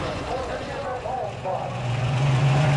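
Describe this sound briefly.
A diesel John Deere 4455 pulling tractor under full load, dragging a sled.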